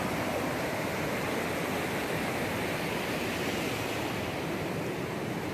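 Rushing river running fast over boulders: a steady rush of white water.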